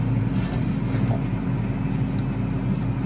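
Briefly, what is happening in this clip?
A steady low mechanical hum, with a few faint clicks of metal tongs against the frying pan.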